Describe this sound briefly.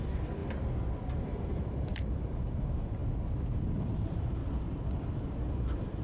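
Steady low rumble of wind on the microphone.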